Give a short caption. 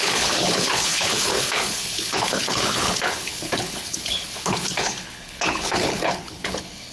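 Potatoes and spice masala frying in hot oil in a steel pot, stirred with a wooden spoon.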